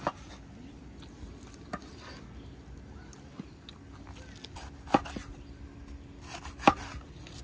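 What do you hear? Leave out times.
Large cleaver-style kitchen knife chopping tomatoes and green pepper on a wooden cutting board.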